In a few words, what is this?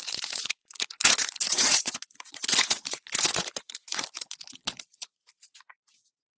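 booster pack wrapper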